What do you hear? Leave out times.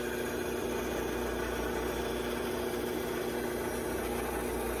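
Bandsaw motor running with a steady hum while a small block of wood is fed into the blade to be cut.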